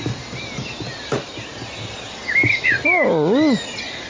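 Chewbacca's Wookiee vocalisation: a warbling moan whose pitch dips and rises twice, then a shorter, steadier call near the end. Forest birdsong chirps and a few faint clicks sound under it.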